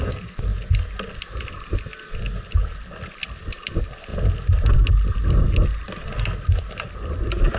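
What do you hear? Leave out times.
Muffled water noise picked up by a submerged camera: irregular low rumbling surges of moving water against the housing, with scattered sharp clicks and knocks.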